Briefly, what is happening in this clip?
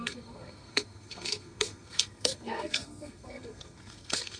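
Irregular sharp plastic clicks and knocks from a prototype locking mechanism as a white plastic cap is twisted and pushed on and off a black ribbed tube.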